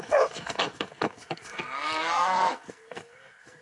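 A cow mooing: one long call of a little over a second about halfway through, its pitch bending upward as it goes. Before it come two short, sharp sounds.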